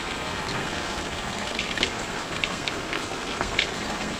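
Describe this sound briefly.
Steady hiss of heavy rain, mixed with oil sizzling in a wok as battered banana pieces fry. Scattered short sharp pops through it.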